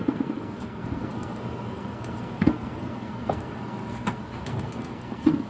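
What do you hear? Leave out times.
Pancakes frying in oil in two frying pans, a steady sizzle, with scattered light clicks and taps of a metal ladle and utensils against the pans.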